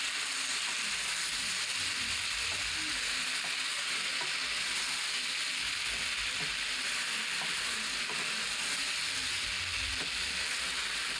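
Vegetables sizzling steadily in oil in a frying pan, stirred with a spatula that scrapes and clicks against the pan now and then.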